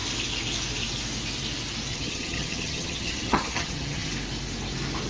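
Pangas fish pieces frying in hot oil in a small wok, sizzling steadily. A metal spatula stirring them gives two light clicks against the pan, near the start and again about two-thirds through.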